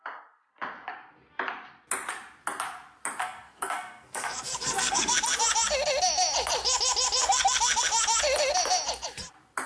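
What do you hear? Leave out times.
Table tennis rally.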